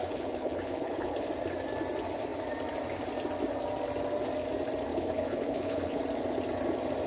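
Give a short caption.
Simulated EMD diesel engine sound from the Blunami sound decoder in a garden-scale model of a Clyde-built G8 locomotive, playing steadily through the model's speaker.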